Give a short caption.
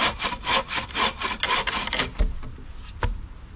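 Hand-sawing a log with a wooden frame saw: several runs of quick, even back-and-forth strokes, with a few sharp wooden knocks between them.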